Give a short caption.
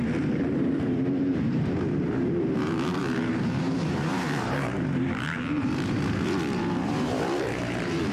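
Motocross bike engines revving hard and falling off again as the bikes race through the turns, several engines overlapping and rising and falling in pitch.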